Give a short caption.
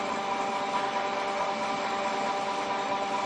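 Flat die animal feed pellet mill running steadily while pressing feed into pellets: a constant machine hum with several held tones over an even noise.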